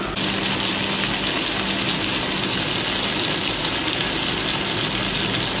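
Round eggplant and shallots frying in oil in a wok: a steady, crackling sizzle that starts abruptly just under half a second in.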